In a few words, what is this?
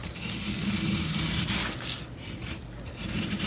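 chalk scraping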